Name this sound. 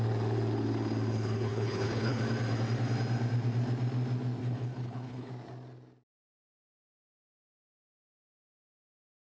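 tank engine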